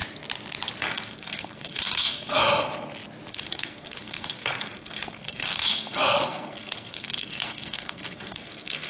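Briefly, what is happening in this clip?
Soy-sauce marinated raw crab body being squeezed and broken apart in gloved hands.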